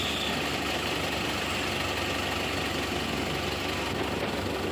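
Bus engine running steadily with an even hum, and one faint click about four seconds in.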